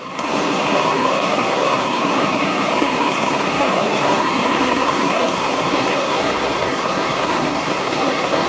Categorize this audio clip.
Sound effects > Other mechanisms, engines, machines